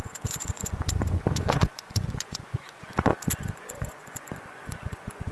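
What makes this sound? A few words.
rustling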